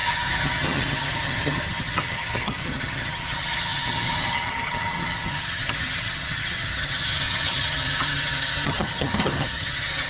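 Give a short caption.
Petrol pump dispensing fuel through the nozzle into a motorcycle's tank.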